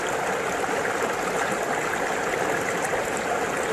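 Steady rush of a flowing stream, running water with no distinct events.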